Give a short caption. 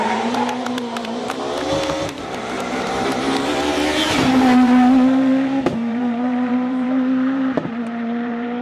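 Rally car engine revving hard on a tarmac stage, its pitch dropping and climbing again with each gear change.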